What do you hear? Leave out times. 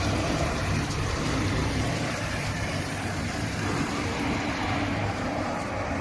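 Continuous potato-chip seasoning machine with an oil-spraying system running: a steady mechanical noise with a rushing hiss and a low hum.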